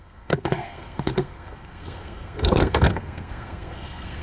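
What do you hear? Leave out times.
Handling noise: a few light clicks.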